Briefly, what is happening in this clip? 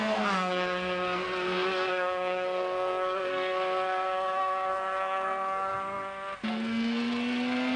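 Talbot Samba Rallye rally car engine held at high, steady revs as it approaches.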